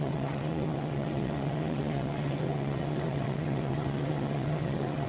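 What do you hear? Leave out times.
Commercial coin-op washers running mid-cycle, giving a steady low machine hum that does not change.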